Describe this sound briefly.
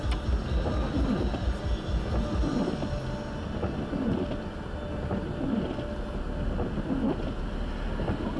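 Car driving on a snowy road, heard inside the cabin.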